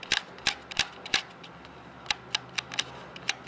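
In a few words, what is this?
plastic toy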